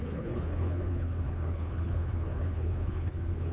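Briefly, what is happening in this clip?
CFMOTO side-by-side engine and drivetrain running under throttle, heard from inside the open cab while driving a rough trail, the pitch rising and falling with speed.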